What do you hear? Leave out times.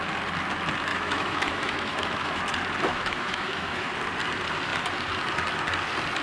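Model train running along the track, a steady rush of motor and wheel noise with scattered clicks, growing louder as it approaches and passes close by.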